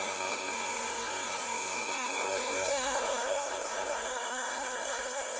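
Small Campbell Hausfeld portable air compressor running steadily, its motor and pump building pressure in the tank. It makes a loud, even drone that holds the same pitch.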